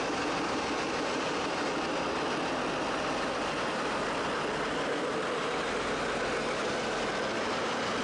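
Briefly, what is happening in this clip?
Clayton Class 17 diesel locomotive D8568's twin Paxman six-cylinder engines running steadily under power as it hauls its coaches away.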